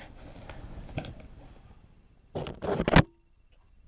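Cardboard box of a hermit crab kit being handled and opened: rustling and scraping, then a quick run of crackling tears about two and a half seconds in, ending in a sharp snap, the loudest sound.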